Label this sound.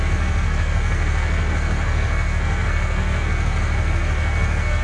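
engine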